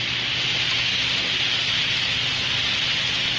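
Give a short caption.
HO-scale model intermodal train rolling past on the track, its many wheels making a steady hiss like rain, over a faint low hum.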